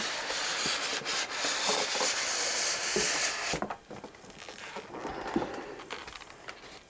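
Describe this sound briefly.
Packaging being opened by hand.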